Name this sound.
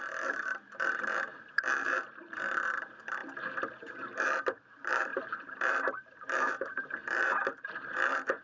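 boat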